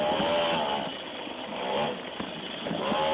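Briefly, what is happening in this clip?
Blata mini moto's small two-stroke engine heard close up from the tank, revving up and dropping back again and again as it is ridden, with three main surges of revs. Wind buffets the microphone in short gusts.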